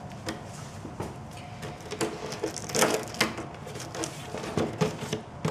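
Irregular clicks and knocks of something being handled, loudest about three seconds in; the sound cuts off abruptly near the end.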